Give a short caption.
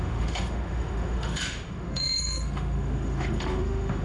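Irregular metal clinks and knocks of parts and tools as a main stand is fitted to a Honda Activa scooter engine.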